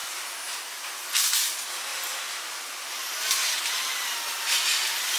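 Shipyard ambience played back at four times speed: a steady hiss with several short, louder bursts of hissing.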